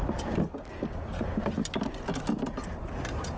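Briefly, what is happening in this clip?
Steady rumble of road traffic on the nearby highway bridge, with scattered sharp clicks and knocks.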